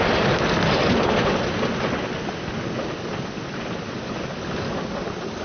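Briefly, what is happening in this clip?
Four-wheel-drive SUV driving away on a gravel road, its engine and tyres on loose gravel fading steadily as it pulls into the distance.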